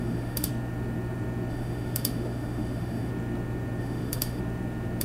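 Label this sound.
computer mouse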